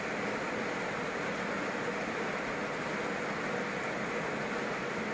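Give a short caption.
Heavy rain pouring down steadily onto wet, flooded pavement: a dense, even downpour with no let-up.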